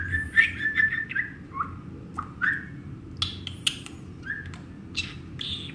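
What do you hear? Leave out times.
Male budgerigar chattering to its reflection in a mirror.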